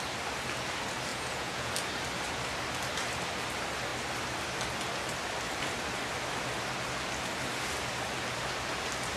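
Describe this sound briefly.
Heavy tropical downpour: a steady, even hiss of rain falling on river water and on wooden decks and roofs, with scattered sharper drip ticks now and then.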